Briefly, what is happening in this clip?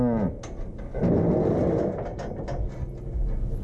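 Calf held in the headgate of a cattle chute bawling.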